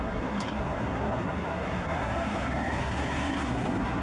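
Road traffic at a city junction: car and truck engines running and tyre noise, swelling as a car passes close near the end. A brief high click about half a second in.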